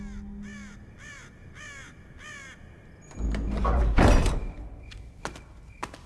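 A crow cawing, a run of about six harsh falling caws at about two a second, followed by a low swelling whoosh that ends in a loud heavy thud, then a few faint clicks.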